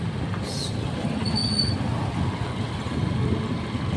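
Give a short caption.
Motorcycle engine running at low speed in traffic, with road and traffic noise around it.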